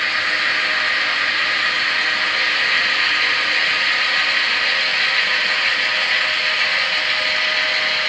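HO-scale model freight train running past, with a steady, even whir as the covered hopper cars roll by on the track.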